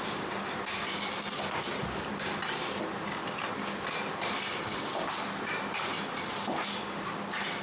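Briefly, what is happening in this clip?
Forearm crutch tips knocking on a tiled floor with each step.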